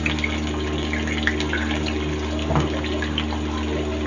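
Sliced onions sizzling in hot oil in a kadai: a steady frying hiss with many small crackles and pops.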